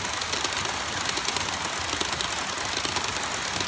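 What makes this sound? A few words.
model train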